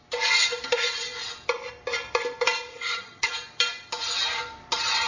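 Metal spoon knocking and scraping against a cooking pot as cooked rice is scraped out into a glass bowl, about two strokes a second, each with a short ring.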